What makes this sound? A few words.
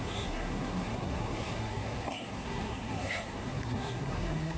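garbage truck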